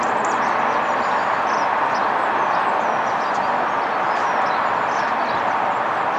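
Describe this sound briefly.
Jet engine noise of a Boeing 767-300ER airliner on approach, a steady rushing sound that slowly fades as the aircraft flies away. Faint bird chirps sound over it.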